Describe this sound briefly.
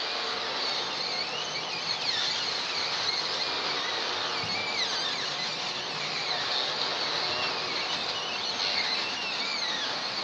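Palm kernel nut elevator and mill machinery running with a steady loud noise and high squeaking glides.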